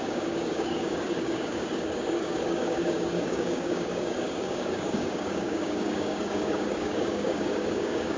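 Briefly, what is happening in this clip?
Toronto streetcar under way.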